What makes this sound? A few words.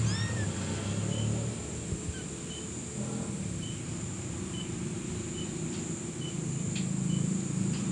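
kitten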